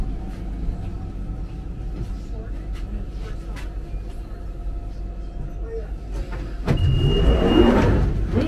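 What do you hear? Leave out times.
London Underground Central line train (1992 stock) slowing to a stop, its motor whine falling, under a steady low rumble.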